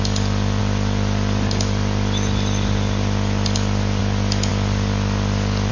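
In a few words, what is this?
mouse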